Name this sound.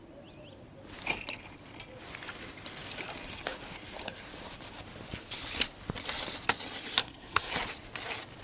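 fishing rod handling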